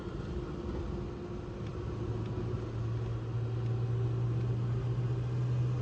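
The 1966 Plymouth Barracuda Formula S's 273 V8 is heard from inside the cabin, pulling in top gear at low road speed. Its low drone creeps slightly up in pitch as the car gains speed, over steady road noise.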